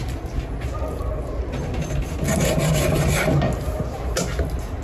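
A large knife cutting rabbit meat on a wooden chopping block: the blade, the meat and the wood rub and scrape, louder between about two and a half and three and a half seconds in. A single sharp knock comes about four and a half seconds in.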